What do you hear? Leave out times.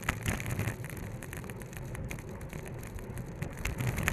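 Riding noise from a racing bicycle in a road race: wind rushing over the bike-mounted camera's microphone and road rumble, with frequent small rattles and clicks.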